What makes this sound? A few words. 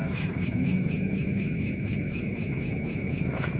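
insects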